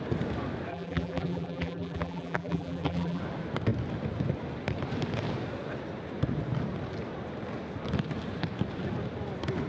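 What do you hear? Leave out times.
Aikido throws on tatami: irregular slaps and thuds of bodies hitting the mats as partners take breakfalls, many pairs at once, over the murmur of a large hall.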